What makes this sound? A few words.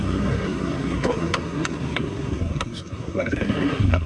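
scooter engine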